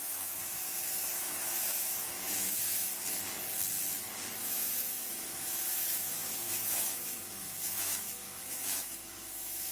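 A 2000 PSI electric pressure washer sprays a jet of water against a wooden landscape timber. The hiss is loud and steady, and swells and eases several times.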